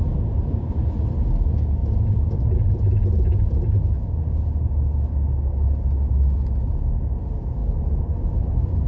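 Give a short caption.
Inside a moving car's cabin on a snow-covered road: a steady low rumble of tyres and engine.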